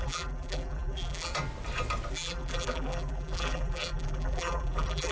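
Hand ratchet clicking in short, irregular strokes as a brake caliper mounting bolt is run in.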